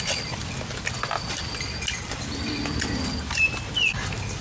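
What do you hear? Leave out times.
A person eating fried chicken by hand.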